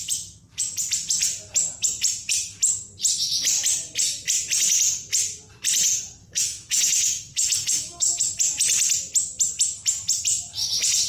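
Siri-siri bird singing a rapid, dense run of sharp, shrill high notes. Longer trilled bursts come about four to five seconds in and again near the end.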